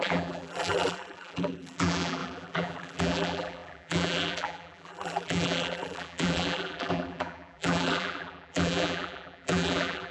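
Hammer blows driving a steel door hinge pin into the hinge bushing of a 1968 Chevelle. A few lighter taps come first, then from about two seconds in hard strikes land about once a second, each ringing briefly. The pin fits tight in the bushing, so it has to be hit hard.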